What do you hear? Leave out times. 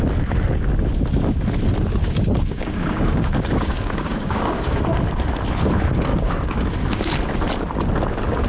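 Titanium hardtail mountain bike riding fast down dirt singletrack: wind rushing over the camera's microphone and the tyres rolling on the dirt, with frequent clicks and knocks as the bike rattles over bumps.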